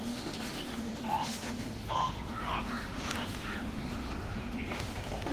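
Asian elephants making short, squeaky chirping calls, several in quick succession about halfway through.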